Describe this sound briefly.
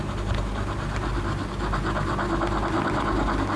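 Wooden edge burnisher rubbed rapidly back and forth along the top edge of a veg-tan leather wallet: a steady, fast, scratchy rubbing as the edge is burnished smooth, swelling a little louder in stretches.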